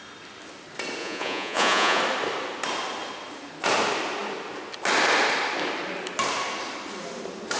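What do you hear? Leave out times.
Badminton being played in an echoing indoor hall: sharp clicks of rackets striking the shuttlecock, over the voices of players and onlookers.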